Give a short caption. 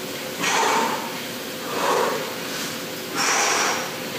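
A man breathing hard with the effort of lifting a dumbbell.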